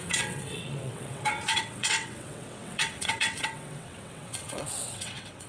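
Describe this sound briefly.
Steel ratchet post of a Tekiro 3-ton double-locking jack stand being raised and lowered by hand, its notches clicking past the locking pawl in irregular clusters of metal clanks and clinks.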